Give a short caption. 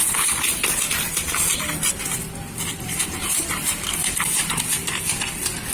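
Quick, light footsteps of studded football boots on grass during a cone agility drill.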